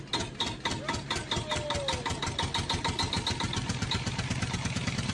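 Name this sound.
engine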